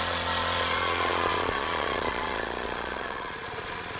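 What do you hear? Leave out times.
Core drill with a water-cooled diamond core barrel boring into asphalt to cut a test core, its motor running steadily.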